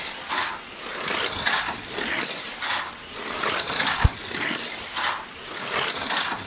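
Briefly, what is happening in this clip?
Matchbox Scorpions battery-powered toy car lapping a plastic track: a small electric motor whirring and the car clattering along the track. The rattle swells and fades in a regular cycle as the car circles, coming close and moving away again.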